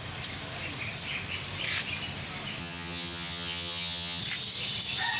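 A rooster crowing once near the end, a single long held call that sags slightly in pitch, over faint bird chirps.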